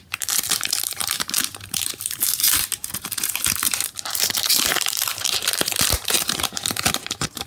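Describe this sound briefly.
Foil wrapper of a Pokémon trading card booster pack being torn open and crinkled.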